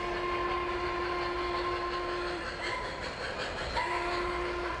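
O-scale model train's sound-system horn blowing one long blast, then a short one about four seconds in, over the clatter of the cars' wheels on the three-rail track.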